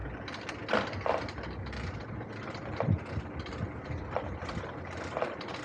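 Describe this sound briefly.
E-bike rolling along a concrete path.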